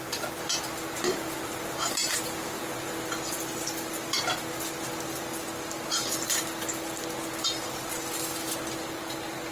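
Metal spatula knocking and clinking against a metal kadhai while fried pakoras are lifted out: about eight scattered clinks, the sharpest about half a second in. A low steady hum runs underneath.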